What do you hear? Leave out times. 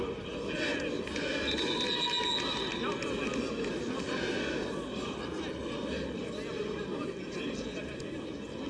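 Football stadium ambience during live play: scattered shouts and calls from players and spectators over a steady background.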